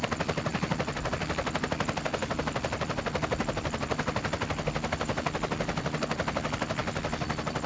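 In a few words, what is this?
engine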